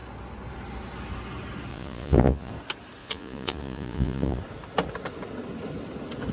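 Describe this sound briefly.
A steady low rumble.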